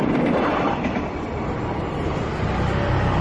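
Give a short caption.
A train passing over a level crossing.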